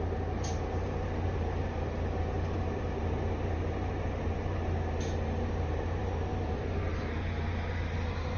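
Engine running steadily with a low, even drone, heard from inside the vehicle's closed cab.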